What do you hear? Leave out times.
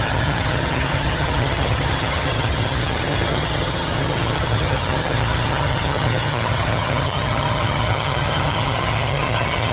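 Heavy tow trucks driving past one after another, a steady low engine rumble with road noise.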